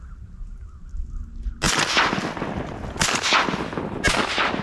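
Shotgun shots at a flying duck: three sharp blasts about a second apart, each trailing off in a long echo, with a fourth shot right at the end.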